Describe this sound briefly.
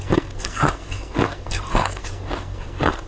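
Crushed ice being bitten and chewed close up: a dense, irregular run of sharp crunches and crackles, over a steady low hum.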